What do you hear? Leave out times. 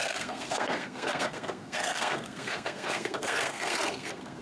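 Scissors cutting a circle out of a sheet of brown paper: an uneven run of short snipping, rasping strokes, with the paper rustling as it is turned.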